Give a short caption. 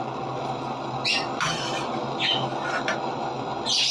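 A spatula scraping against a wok in short strokes.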